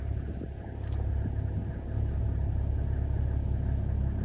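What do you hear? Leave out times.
Safari vehicle's engine running, a steady low rumble with a few faint clicks.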